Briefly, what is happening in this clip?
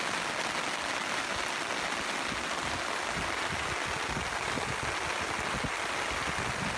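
Steady hiss and wash of ocean surf breaking on the beach.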